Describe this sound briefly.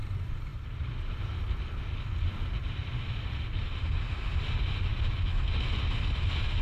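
Yamaha NMAX scooter riding along at road speed, its engine running steadily under a low wind rumble on the microphone.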